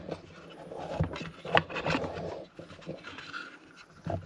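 Handling noise as a BMPRO Commlink cable plug is fiddled into a terminal socket on an Odyssey Link 103 power module: scattered small plastic clicks and rubbing, the sharpest clicks just under two seconds in.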